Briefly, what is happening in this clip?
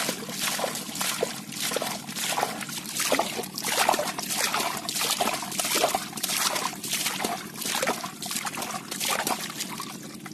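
Hands scooping muddy water out of a shallow hole and flinging it aside.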